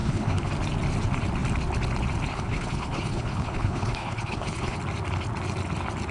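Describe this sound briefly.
Water in a plastic bucket seething and bubbling steadily around fire-heated quartzite stones.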